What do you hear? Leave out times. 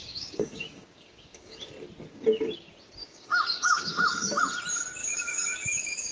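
Songbirds singing in repeated bursts of high chirps and trills.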